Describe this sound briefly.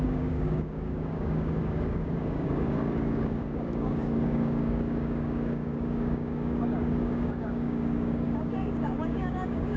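1971 Pontiac Firebird engine running steadily at speed on track.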